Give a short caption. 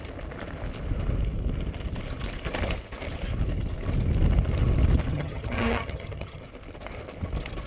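Mountain bike riding down a rocky, loose-stone descent.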